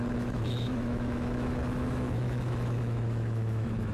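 Motorcycle engine running at a steady cruise under way, its hum shifting slightly in pitch a few times, mixed with loud wind and road noise.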